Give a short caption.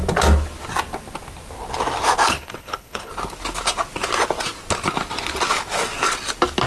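Cardboard packaging being opened and a clear plastic bag crinkling as hands handle it.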